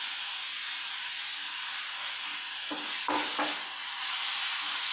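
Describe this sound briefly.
Sliced onions, ginger-garlic and green chillies sizzling in coconut oil in a nonstick frying pan, stirred and scraped with a wooden spatula, frying until the ginger-garlic loses its raw smell.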